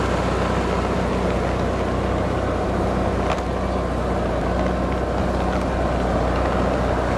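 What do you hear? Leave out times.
Tracked dozer's engine running steadily under load as it ploughs through deep snow, holding an even low pitch.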